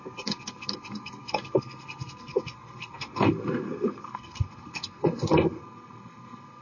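Dry brush scratching and flicking over a painted miniature in short, irregular strokes, with small clicks of fingers handling its base. Two louder knocks come about three and five seconds in. A faint steady electrical hum sits underneath.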